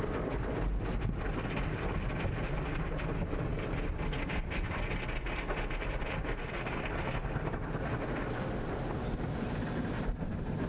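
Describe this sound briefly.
Belanger tunnel car wash heard from inside the car: water and soapy foam spraying and sheeting over the windshield, windows and body with the wash machinery running, a steady dense rush like heavy rain.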